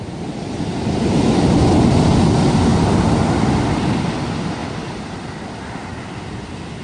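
Ocean surf: a wave breaking and its wash running up a sandy beach, the rush building to a peak a little over one and a half seconds in and then fading slowly.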